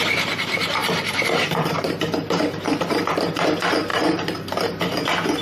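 Manual whisk churning a thin egg, sugar and milk batter in a bowl: irregular scraping, sloshing strokes, several a second.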